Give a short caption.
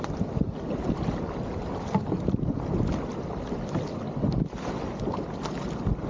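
Wind noise on the microphone over sea water sloshing, with the splashes of double-bladed paddles dipping in as a two-person surfski is paddled.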